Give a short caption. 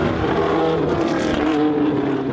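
Racing sports-car engines at high revs passing by one after another, the engine note falling as a car lifts off and rising again as it accelerates through the gears.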